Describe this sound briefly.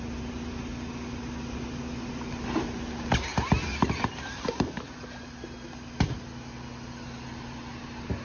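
McNeilus rear-loader garbage truck running with a steady hum as trash bags are thrown into its hopper, landing with a few thumps.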